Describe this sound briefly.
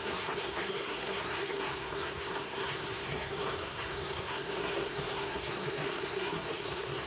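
KidzLabs Tornado Maker running: its small battery-powered propeller motor hums steadily while the propeller churns the water in the bottle into a spinning vortex.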